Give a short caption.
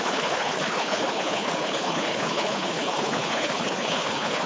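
Rocky forest stream flowing down small cascades over boulders: a steady babble of water.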